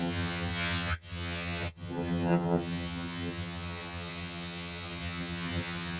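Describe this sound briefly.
Heavy rain pouring down in a storm with gusty wind, the gusts buffeting the microphone in low rumbling surges.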